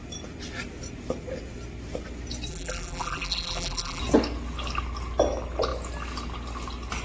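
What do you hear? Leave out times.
Blanched huauzontle and its ice water poured from a glass measuring jug into a wire-mesh strainer over a bucket.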